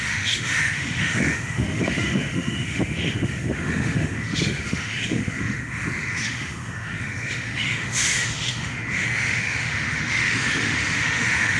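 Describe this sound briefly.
Birds calling and chirping in the trees over a low diesel rumble that slowly grows louder as a Pakistan Railways GEU-40 diesel locomotive draws near.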